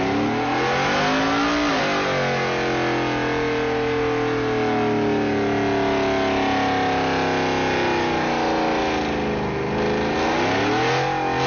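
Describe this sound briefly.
Chevrolet Silverado pickup doing a burnout.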